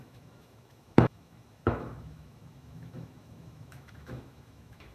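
Small plastic electrical parts handled on a desk: a sharp knock about a second in, then a duller knock a little later, with faint handling ticks between.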